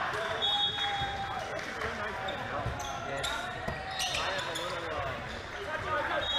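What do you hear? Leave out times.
Indoor volleyball play in a large echoing sports hall.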